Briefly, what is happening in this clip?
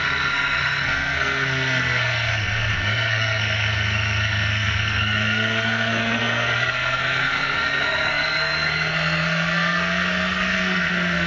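Motorcycle engine under way.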